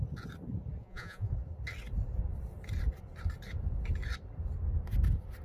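Primer dauber swabbing PVC primer onto the end of a PVC pipe: a series of short rubbing strokes, over a low rumble.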